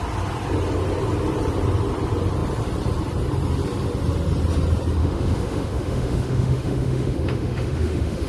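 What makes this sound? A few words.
boat engine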